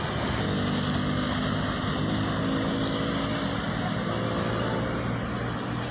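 Passing road traffic: a steady engine drone with a low hum over a wash of outdoor noise, starting about half a second in.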